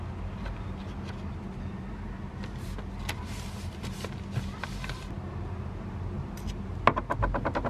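Paper and a sticker sheet rustling and sliding under hands on a desk. Near the end, a strip of 3M masking tape is pulled off its roll with a fast crackling rattle, about ten clicks a second, over a steady low hum.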